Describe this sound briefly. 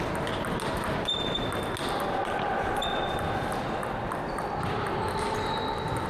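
Table tennis balls bouncing and clicking sporadically in a large, echoing gym hall, with indistinct voices talking in the background.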